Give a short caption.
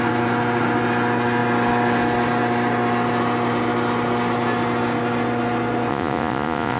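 Electric power tools working a half-inch PVC sheet: a table saw running through the board.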